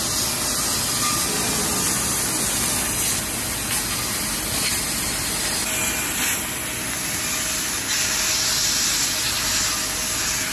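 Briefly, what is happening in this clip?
Laser cutting machine cutting titanium sheet: a steady hiss of the gas jet at the cutting head.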